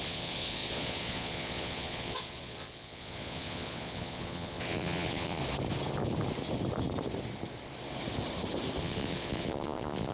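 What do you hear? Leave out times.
Storm waves breaking against a seawall and concrete breakwater blocks in a continuous wash of surf. City traffic runs underneath, with car horns sounding.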